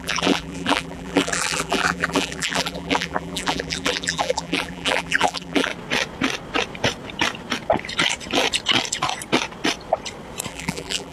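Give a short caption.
Close-up crunching and chewing of matcha shaved ice in the mouth.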